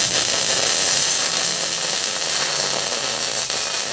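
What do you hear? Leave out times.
MIG welding arc laying a bead on a horse-drawn buggy axle.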